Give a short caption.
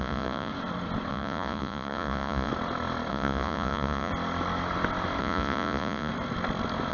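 Onboard sound of a racing kart's Briggs & Stratton LO206 single-cylinder four-stroke engine running hard, its pitch rising and falling as it speeds up and backs off around the track.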